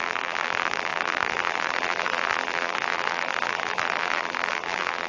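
Audience applauding, a steady, dense clapping with no break.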